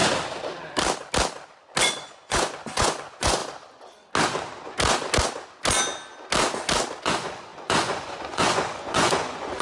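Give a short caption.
Production-division semi-automatic pistol firing a long string of shots, mostly in quick pairs, with a few short pauses between strings.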